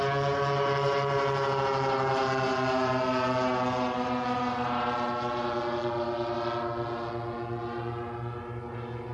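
Twin DLE-35RA single-cylinder two-stroke gasoline engines of an ESM F7F Tigercat RC model plane in flight, running as one steady, buzzing drone. It is loudest about half a second in, then slowly drops a little in pitch and fades as the plane flies away.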